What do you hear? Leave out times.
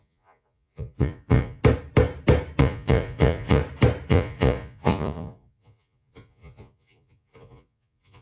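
A handheld wire-rope coil wound on plastic pipe being worked against a wooden worktop. A few separate knocks come first.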